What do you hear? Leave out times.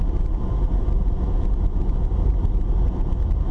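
Road and engine noise of a car being driven, heard from inside the cabin: a steady low rumble.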